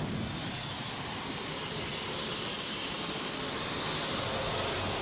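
ED4M electric multiple-unit train at a platform: a steady rumbling noise with a hiss over it, growing slightly louder.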